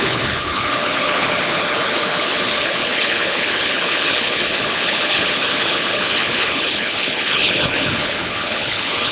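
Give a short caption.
Electric cold fogger (ULV sprayer) spraying insecticide mist.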